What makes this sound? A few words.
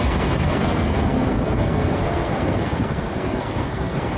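vehicle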